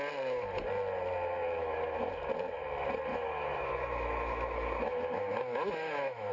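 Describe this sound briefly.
Honda CR125's two-stroke single-cylinder engine revving up and down as the dirt bike is ridden along a trail.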